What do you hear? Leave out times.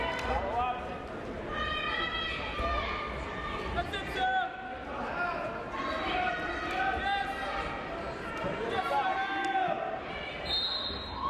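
Coaches and spectators shouting unclear words during a freestyle wrestling bout, echoing in a large gym, with thuds of the wrestlers' feet and bodies on the mat.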